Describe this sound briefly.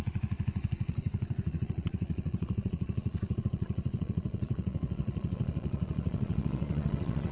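ATV engine running steadily as it climbs a rough mountain track.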